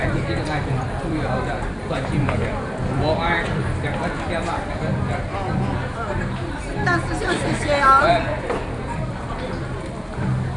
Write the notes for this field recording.
hundreds of old woman are sitting in the temple chanting together, Sony PCM D50 + Soundman OKM II